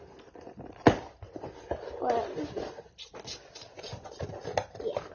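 Empty cardboard shipping box being handled and turned over by hand: scrapes and rustles with several knocks, the sharpest about half a second in.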